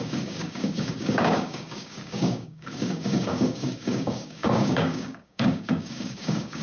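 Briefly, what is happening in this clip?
Paintbrush strokes on a wooden cabinet door: repeated short swishing brush sounds in runs of quick back-and-forth strokes, with brief pauses between runs.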